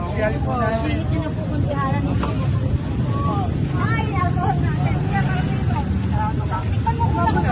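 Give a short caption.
People talking over a steady low rumble of engines and street traffic from a line of motorcycle tricycles.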